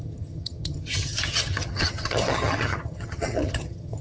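Page of a large spiral-bound flip book being turned: a short run of paper rustling and flapping about a second in, over a steady low hum.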